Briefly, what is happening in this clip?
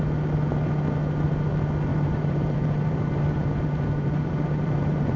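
A camera drone's motors and propellers humming at one steady pitch, heard from the camera on board, over a rushing noise.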